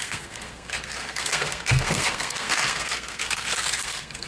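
Clear plastic protective film on a diamond painting canvas crinkling irregularly under hands as it is pressed and smoothed flat to work out wrinkles, with a soft thump about two seconds in.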